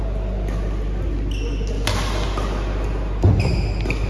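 Badminton doubles rally: sharp racket hits on the shuttlecock and short squeaks of shoes on the court, with a heavy thump about three and a half seconds in. A steady low hum runs underneath.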